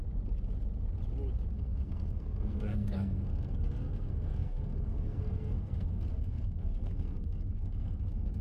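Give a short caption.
Steady low rumble of a Mercedes-Benz Sprinter van's engine and tyres, heard from inside the cab while driving.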